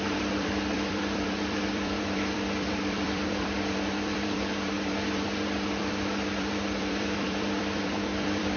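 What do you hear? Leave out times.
Hoover H Wash 300 Plus front-loading washing machine running its wash tumble: the drum motor hums steadily as the drum turns the laundry through the water.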